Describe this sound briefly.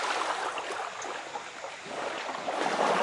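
Small, gentle sea waves lapping onto the shore.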